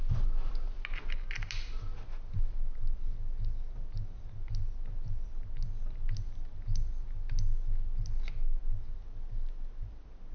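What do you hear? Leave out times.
Scattered light clicks and ticks of small metal parts as the valve stem nut is unscrewed by hand from a lantern valve and lifted off.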